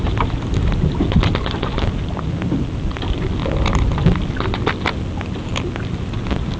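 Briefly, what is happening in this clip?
Close-up handling noise as gloved hands work a spiny lobster free from a tangled nylon gill net: rustling and crackling.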